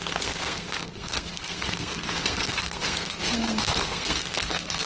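Clear plastic bags crinkling as hands shift and press a bag packed with small packets of diamond painting drills: a run of quick, irregular crackles.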